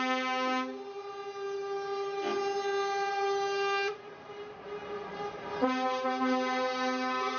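Lorry air horns blaring, several horn tones held together. The lowest tone drops out after about a second and the rest cut off about three and a half seconds in. Another blast of horns starts about five and a half seconds in.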